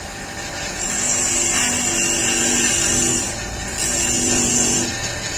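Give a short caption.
Electric motor spinning a sanding drum, running steadily with a hum of many steady tones.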